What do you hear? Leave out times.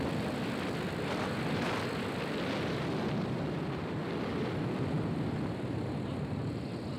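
Steady rush of wind on the microphone mixed with the drone of a running vehicle, heard from a moving vehicle, swelling and easing a little without a break.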